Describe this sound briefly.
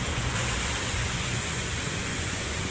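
Wind buffeting the microphone, with a rumbling rush of noise, while riding along a path.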